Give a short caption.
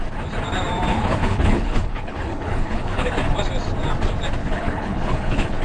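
Hino RK8 260 bus running on the road, heard from inside the cab. The diesel engine and tyre noise make a steady low rumble, with frequent clicks and rattles from the body and dashboard.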